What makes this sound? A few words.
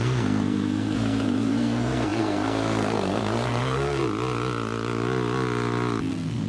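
ATV engine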